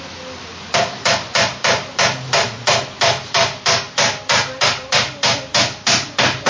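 Hammer blows, as when nailing a lower kitchen cabinet's frame under the counter: three quick strikes, a short pause, then steady hammering at about three strikes a second that stops just before the end.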